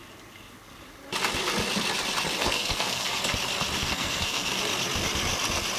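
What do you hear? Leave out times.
Fleischmann 1308 model steam locomotive running along the track with its freight train: the steady whir of its small electric motor and gearing mixed with rapid fine clicking of wheels on the rails.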